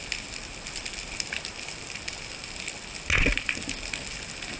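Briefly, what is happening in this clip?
Steady underwater hiss.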